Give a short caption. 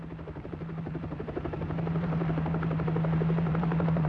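Helicopter in flight, a steady hum with rapid rotor chop.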